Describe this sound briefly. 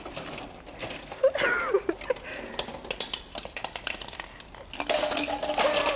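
Light clicking and rattling from handling.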